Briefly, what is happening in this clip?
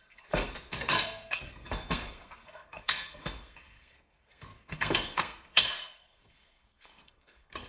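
Steel suspension link bars and fittings being handled on a steel workbench: a string of sharp metal clanks and knocks with brief ringing.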